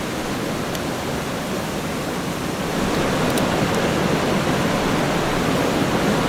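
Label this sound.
stream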